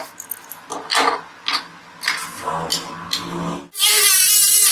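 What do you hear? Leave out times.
A quick run of clicks and knocks.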